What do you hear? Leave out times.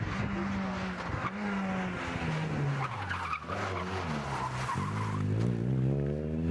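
Race-prepared Volkswagen Golf engines revving hard and shifting up through the gears as the cars pass one after another, the pitch climbing and dropping back at each shift.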